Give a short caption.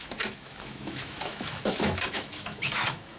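Footsteps and a frosted-glass-panelled wooden door being closed: a series of light knocks and clatters.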